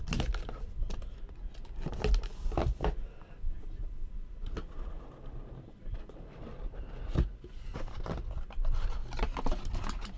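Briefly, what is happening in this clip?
Cellophane shrink-wrap being torn off a trading-card box and crumpled, irregular crackles and crinkles, with the cardboard box handled and its lid lifted off.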